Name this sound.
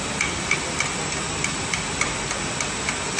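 factory ambience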